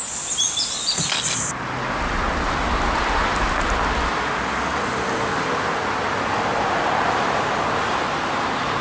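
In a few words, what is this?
tyre screech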